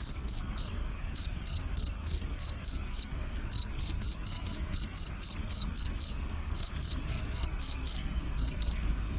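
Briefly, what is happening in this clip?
European field cricket calling.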